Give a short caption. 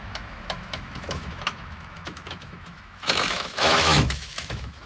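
Handling noise from dredge parts being fitted together: scattered small clicks and knocks.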